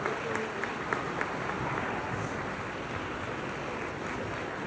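Congregation applauding: many hands clapping together in a dense, steady patter that eases off slightly toward the end.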